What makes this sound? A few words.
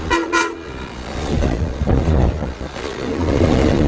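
train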